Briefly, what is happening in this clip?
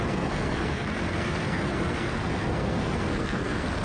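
Kawasaki Ninja ZX-10R's inline-four engine pulling.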